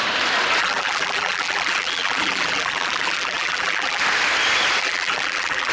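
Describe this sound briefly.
Studio audience applauding steadily after a sketch punchline.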